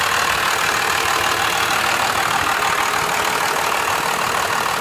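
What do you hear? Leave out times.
5.9-litre Cummins 12-valve inline-six turbo diesel idling steadily, heard close with the hood open.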